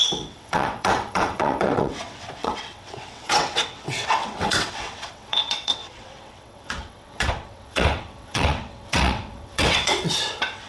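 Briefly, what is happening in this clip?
Metal tools and rear suspension parts of a Mazda RX-7 FD3S clinking and knocking while the suspension is taken apart to pull the drive shafts: irregular sharp knocks and clinks, a few with a brief metallic ring.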